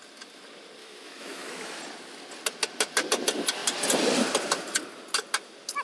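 A hammer tapping a small steel patch plate against a car's body sheet metal to fit it before gas welding: a fast run of sharp metallic taps, about five a second, starting about two and a half seconds in.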